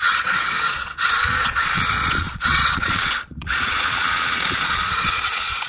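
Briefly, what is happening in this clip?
Electric motor and gearbox of a remote-control Swaraj 855 FE model tractor whirring as it drives.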